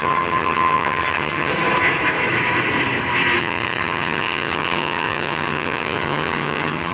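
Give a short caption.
Boeing 777 airliner's twin turbofan engines at takeoff climb thrust, passing close overhead.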